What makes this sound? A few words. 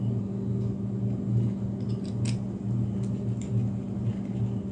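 gun cleaning rod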